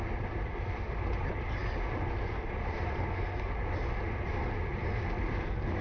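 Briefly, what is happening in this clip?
Wind buffeting an action camera's microphone on a moving road bike, a heavy steady rumble over the hum of the tyres on tarmac.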